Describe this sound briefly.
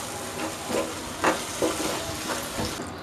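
Onion-tomato masala with water just added sizzling in a kadai, while a wooden spatula stirs it, knocking and scraping against the pan several times.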